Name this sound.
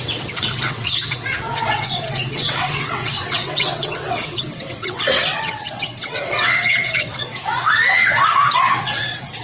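bulbul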